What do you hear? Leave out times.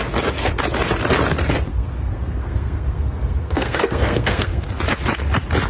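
Close-up handling sounds of restocking a refrigerator: aluminium soda cans knocking against a clear plastic can organizer, and containers being set on the fridge's shelves. It comes in several bursts of rustling and clicking with short quieter gaps between them.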